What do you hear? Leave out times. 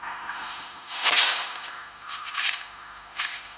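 A golf club strikes a ball off a tee.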